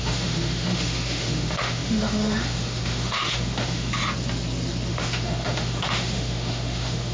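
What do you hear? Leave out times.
Sliced bacon sizzling in a frying pan with butter, onion and garlic, stirred with a wooden spatula that scrapes and taps against the pan several times. A steady low hum runs underneath.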